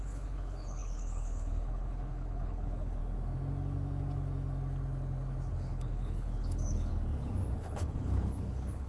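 Safari jeep's engine running steadily, its note shifting about three and a half seconds in and again near the end. A few faint bird chirps sound above it, and there is a single click near the end.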